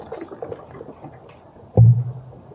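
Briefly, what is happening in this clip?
Light scattered clicks and patter of a black squirrel and a chipmunk moving over wooden deck boards.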